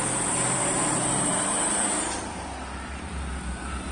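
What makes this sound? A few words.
truck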